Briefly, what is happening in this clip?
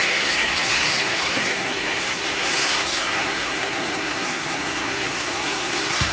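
Chicken pieces and whole tomatoes sizzling hard in hot oil in a steel pot.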